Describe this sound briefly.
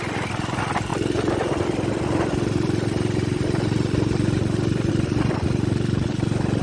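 1958 Gilera Sport 150 cc single-cylinder four-stroke engine running steadily under way at cruising speed.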